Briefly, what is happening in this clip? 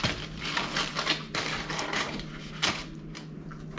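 Aluminium foil crinkling and rustling as foil-wrapped food is opened by hand.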